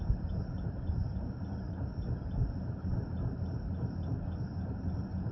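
Insects chirping steadily in a high shrill trill with a faint repeated ticking, over a low rumble of wind or handling on the microphone.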